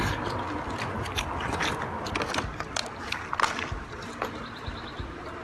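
Eating from a plastic takeout container: irregular sharp clicks and taps of plastic being handled, the loudest a few in the middle, over a light steady hiss.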